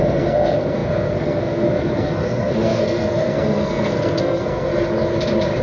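Delhi Metro electric train running along the track, heard from inside the carriage: a steady rumble of wheels on rail with several steady humming tones held over it.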